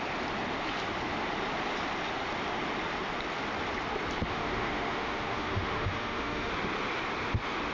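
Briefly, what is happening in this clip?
River rapids rushing steadily and loudly.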